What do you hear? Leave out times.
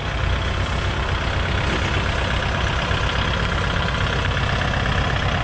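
Kubota tractor diesel engine running steadily at idle.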